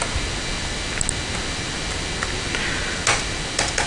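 A few computer keyboard keystrokes, heard as separate sharp clicks, with a quick pair a little over a second in and two more near the end.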